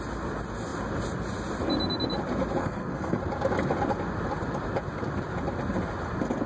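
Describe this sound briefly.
Car driving on a snow-covered road, heard from inside the cabin: a steady rumble of tyres on packed snow along with engine noise.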